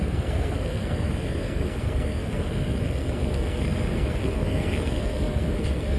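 Steady low rumble of a cabin cruiser's engine idling, the boat holding still in a lock chamber.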